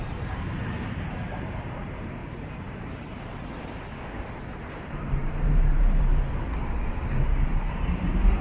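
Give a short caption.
City street traffic.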